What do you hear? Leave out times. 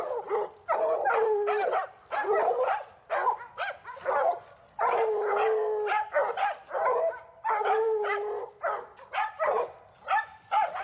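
Several hounds barking and bawling together, a continuous overlapping chorus of baying at a tree where a cage trap hangs: treeing.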